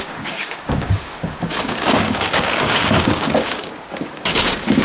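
Irregular knocks, clatter and rustling of someone handling things and moving about in a small room. The busiest stretch is about two seconds in, with another cluster near the end.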